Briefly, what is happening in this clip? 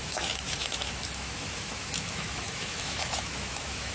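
Potting mix of soil and coir pith tipped from a metal pot into a bowl: scattered light clicks and crackles of the falling, crumbly mix over a steady hiss.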